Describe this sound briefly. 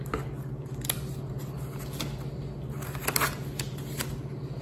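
Small cardboard box and its insert being handled and opened: scattered rustling, scraping and small knocks of cardboard.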